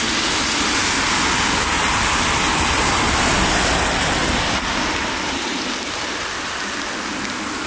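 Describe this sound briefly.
Steady hiss of rain falling on wet city streets.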